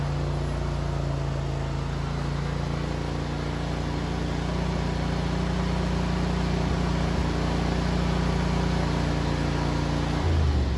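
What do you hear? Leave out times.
2003 John Deere GX345 garden tractor's 20 hp liquid-cooled two-cylinder Kawasaki FD611V engine running, its speed changing.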